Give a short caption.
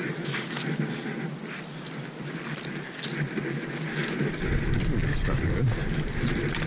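Climbing gear being unclipped and handled.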